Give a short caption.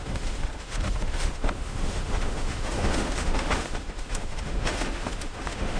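Strong gusting wind battering a tent from outside, heard from inside it: the fabric flaps and cracks in sharp snaps as the walls bend inward. Gusts swell and ease.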